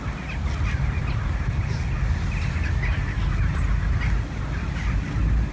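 Wind buffeting the phone's microphone as an uneven low rumble, with scattered short bird calls over it.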